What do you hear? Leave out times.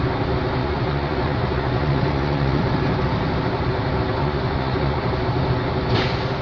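Mercedes-Benz Actros truck's diesel engine idling steadily, heard from inside the cab.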